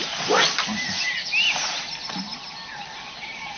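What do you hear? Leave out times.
Wild birds chirping and singing outdoors, many short rising and falling notes overlapping.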